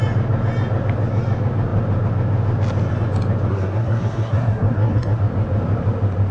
Bern, Schweiz - Bern, Linie 7, Kaufmännischer Verband bis Steigerhubel
Tram ride Recorded with an Olympus LS 12 Recorder using the built-in microphones. Recorder hand held.
Verwaltungsregion Bern-Mittelland, Bern/Berne, Schweiz/Suisse/Svizzera/Svizra, 3 September 2021, 08:30